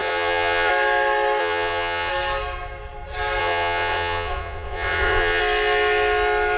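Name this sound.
goal horn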